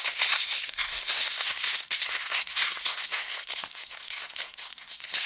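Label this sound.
plastic wrapper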